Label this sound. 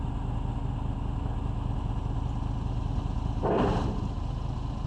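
boat stand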